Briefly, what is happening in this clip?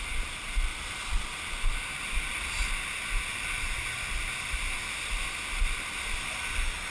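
A steady haze of surf and wind.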